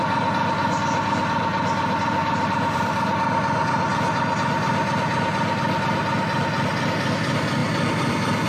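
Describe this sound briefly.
Engine sound of an RC Scania R730 V8 model truck, a steady V8 diesel idle from its sound module.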